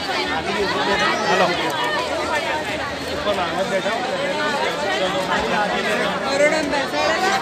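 Crowd chatter: many people talking at once in a steady babble, with no single voice standing out.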